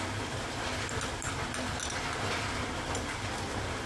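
A metal spoon clicking lightly against a mixing bowl as raw chicken pieces are turned in sweet soy sauce, a handful of clicks clustered in the middle and one more later, over a steady low hum.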